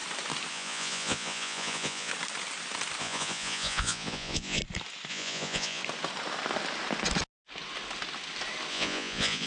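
Steady rain falling, with scattered louder drops striking close by. It cuts out for a moment about seven and a half seconds in, then resumes.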